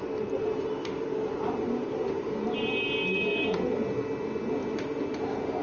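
Home-built IGBT electric-fishing inverter and its cooling fan running with a steady electrical hum and faint high whine, powered from a 12 V battery with the power turned low. A few light clicks, and a brief higher-pitched buzz lasting about a second from roughly two and a half seconds in.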